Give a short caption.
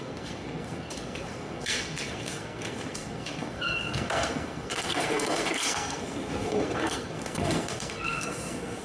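A baby's hand patting and scraping a plastic high-chair tray while picking at a Cheerio.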